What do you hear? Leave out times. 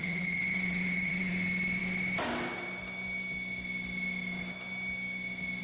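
Rotation test rig spinning a large heavy-duty grinding wheel.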